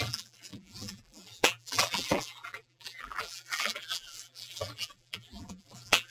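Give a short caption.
Sheet of black card stock being handled by hand, crackling and rustling in short irregular clicks as it is folded along its score lines and pressed flat.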